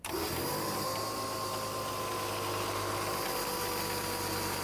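CAFS unit's electric pump starting abruptly about a quarter second in and then running steadily, with the hiss of water-and-foam spraying from an unrestricted hose line. It runs smoothly without chugging, the sign that the line is open enough for the pump.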